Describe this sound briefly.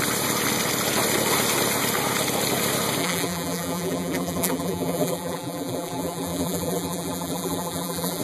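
1999 Chevy Silverado 1500 Z71 pickup engine running quietly with a couple of clicks.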